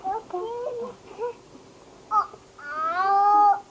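A young child's high-pitched vocalizing: a few short squeals, then one long drawn-out call that rises and then holds, a little before the end.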